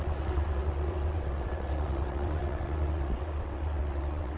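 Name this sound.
ambient noise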